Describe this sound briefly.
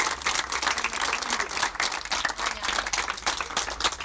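A crowd applauding, many pairs of hands clapping at once.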